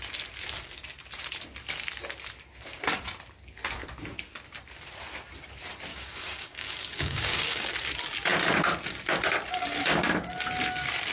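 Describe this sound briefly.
A plastic bag crinkling and rustling as it is handled, in irregular bursts, with scattered knocks and scrapes.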